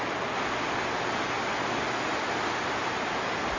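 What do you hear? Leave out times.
A steady, even rush of running water.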